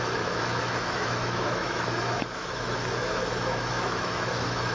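MH-2000-6SS stainless steel stone grinder running steadily: an electric motor hum under the rushing noise of the grindstones milling almonds into a flowing paste. The level dips briefly about two and a half seconds in.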